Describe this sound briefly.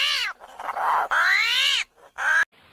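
An animal calling over and over with drawn-out, meow-like calls.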